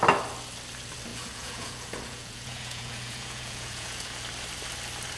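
White wine and mushroom pan sauce simmering in a skillet on a gas burner: a steady, faint bubbling hiss over a low steady hum, after a brief louder sound right at the start.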